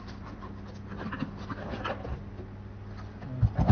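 Plastic wrapping and cardboard packaging rustling and crinkling as power-tool boxes are unpacked by hand, with a low steady hum underneath. A dull thump comes about three and a half seconds in.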